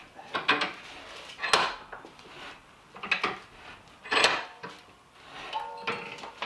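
Irregular sharp metal clicks and clanks from a bench vise being cranked tight on a crimping tool, its sliding handle and steel parts knocking as the vise squeezes a ring terminal onto a battery cable. A few brief ringing tones sound about six seconds in.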